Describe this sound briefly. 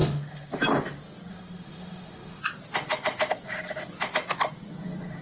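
Engine valve being lapped into its seat in a cylinder head, its head spun back and forth with a lapping stick.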